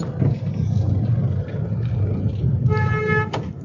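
Low, steady rumble of a car moving in traffic, heard from inside the cabin. About three seconds in, a car horn gives one steady honk of about half a second.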